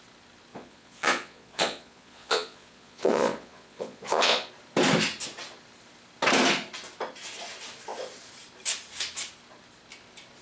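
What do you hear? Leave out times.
Bamboo cane being split lengthwise into narrow rod strips with a knife: a series of sharp cracks and clicks.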